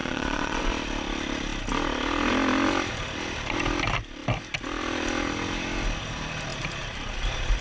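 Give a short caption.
Off-road dirt bike engine revving up and down as the throttle is worked over rough trail. The engine drops off briefly several times, and sharp knocks and clatter come from the bike over bumps.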